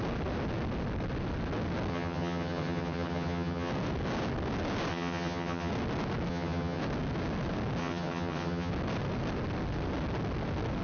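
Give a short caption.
Motorcycle riding along a road at speed: a steady engine drone buried in heavy wind buffeting on the microphone, with the wind hiss swelling several times.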